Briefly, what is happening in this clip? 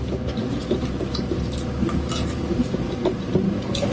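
A steady low rumble and hum, with scattered clicks and soft squishing from a spoon and a clear plastic box as a layered cream dessert is cut into.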